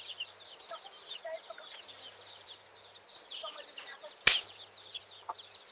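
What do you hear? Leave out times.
Birds chirping and twittering throughout, many short high calls.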